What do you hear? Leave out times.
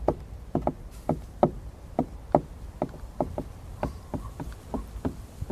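Shih Tzu puppy pawing and scrabbling at its padded dog bed and blanket.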